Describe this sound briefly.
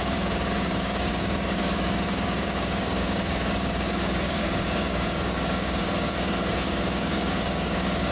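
Steady hum and hiss of running machinery, with several constant tones and no change in level.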